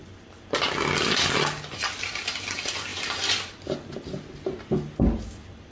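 A tarot deck being shuffled by hand: a dense rustling run of cards lasting about three seconds, then a few light clicks and a single low thump near the end.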